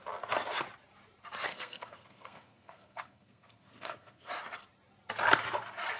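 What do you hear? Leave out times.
Cardboard packaging being handled and opened by hand.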